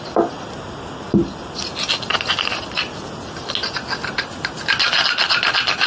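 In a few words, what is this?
scratching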